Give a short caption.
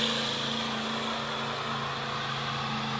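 A car engine accelerating hard through the gears.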